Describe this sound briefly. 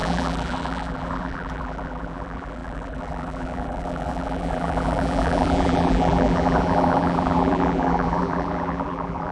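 Road traffic passing on wet tarmac: cars, vans and Volvo FH trucks.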